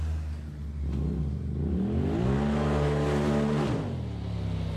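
Can-Am Maverick X3 side-by-side engine revving up hard as it accelerates away, holding high revs for about a second and a half, then dropping back suddenly, over the steady low hum of another engine idling.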